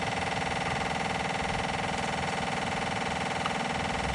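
MEP-802A military diesel generator set running with a steady, even hum of several held tones after being switched on.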